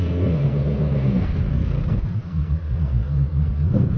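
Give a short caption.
2019 Yamaha MT-07's parallel-twin engine running through a Yoshimura R77 carbon-fibre exhaust while ridden, its pitch rising and falling with the throttle.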